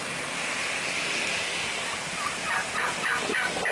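Wild turkeys calling. After a quiet first two-thirds, a run of short calls starts, about three a second, and keeps going.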